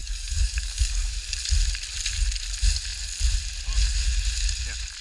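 Wind buffeting the microphone in gusts, with a steady hiss above it; it eases near the end.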